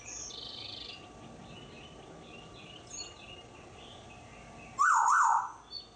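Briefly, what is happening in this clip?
An African grey parrot makes a string of separate whistles and calls.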